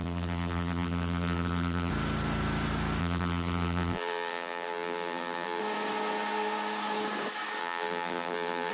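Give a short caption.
John Deere X320 lawn tractor running with its mower deck cutting and bagger fitted, a steady engine and blade hum that grows louder as it comes close.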